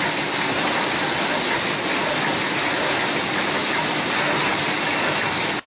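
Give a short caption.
Sticker printing and cutting machine running: a steady, even mechanical whir of rollers and drive motors as the label web feeds through.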